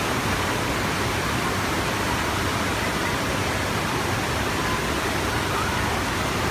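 Steady, loud rush of water from an indoor sheet-wave surf simulator, its pumped flow pouring continuously over the riding surface.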